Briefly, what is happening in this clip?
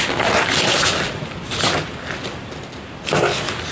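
Paper leaflets rustling as they are handled: a few short rustles.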